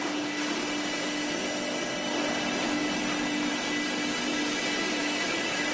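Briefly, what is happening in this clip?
XPS foam board production line machinery running: board trimming saws, motors and dust extraction making a loud, continuous mechanical whir with a steady hum.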